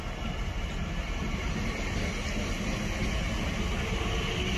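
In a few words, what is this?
train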